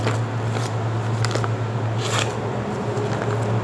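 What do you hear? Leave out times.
Knife with a 420 stainless steel blade slicing through a sheet of printed paper: a long run of short, crisp cuts at irregular intervals, with the paper rustling, as the edge is tested for sharpness. A steady low hum runs underneath.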